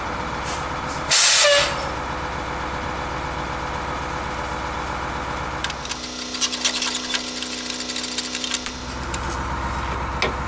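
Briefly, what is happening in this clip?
International service truck reversing.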